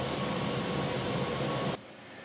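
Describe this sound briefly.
Steady room noise.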